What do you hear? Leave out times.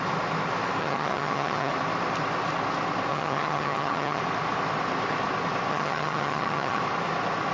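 Fire engine running steadily, with an unchanging high whine over the engine noise.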